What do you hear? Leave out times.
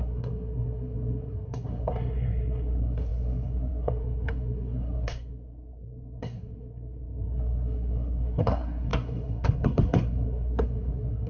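Sharp little clicks and taps of a tin of ground black pepper and a spoon being handled as pepper is tipped out.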